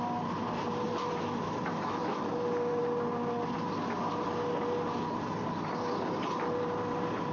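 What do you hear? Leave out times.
Hitachi Zaxis 210F amphibious excavator's diesel engine running steadily.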